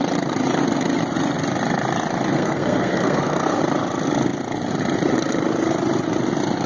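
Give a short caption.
Several racing lawn mowers' factory-stock single-cylinder engines running at race speed together, a steady mixed engine drone that swells a little now and then as mowers come closer.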